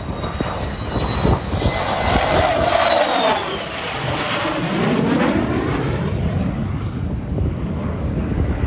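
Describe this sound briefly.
F-35A jet and P-51 Mustang flying past overhead in formation.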